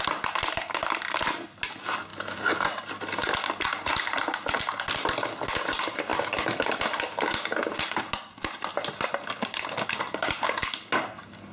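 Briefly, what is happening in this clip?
Clear plastic blister packaging being crinkled, twisted and torn open by hand.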